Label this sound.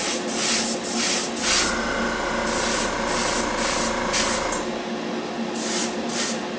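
airbrush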